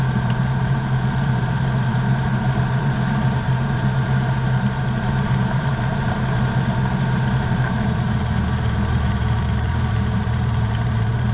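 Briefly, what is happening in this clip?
Comco Ikarus C42B ultralight's engine and propeller droning steadily in flight, heard from inside the open-framed cockpit.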